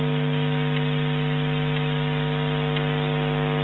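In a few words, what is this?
mains hum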